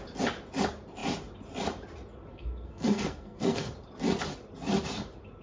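Kitchen knife slicing through an onion onto a wooden cutting board: a run of separate scraping cuts about two a second, pausing briefly around two seconds in, then going on more softly near the end.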